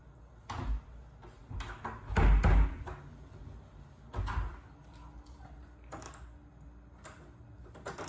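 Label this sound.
door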